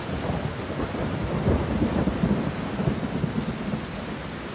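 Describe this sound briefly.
Steady heavy rain with thunder rumbling several times.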